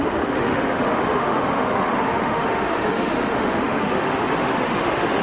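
TGV high-speed train rolling slowly into a terminus platform: a steady rumble, with a faint high whine about halfway through.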